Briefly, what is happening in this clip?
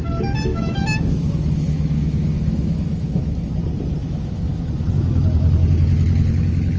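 Buggy engines running as a convoy of buggies drives past on a dirt road, the sound swelling as each one nears.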